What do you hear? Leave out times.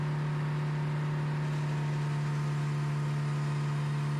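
Circular sawmill running: the large head saw spins under power while the carriage feeds a poplar log through it. A loud, steady mechanical hum that shifts slightly in tone a few times.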